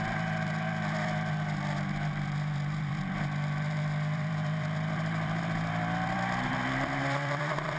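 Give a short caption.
Onboard sound of a 1987 Ducati TT1 race bike's V-twin engine running hard at high revs.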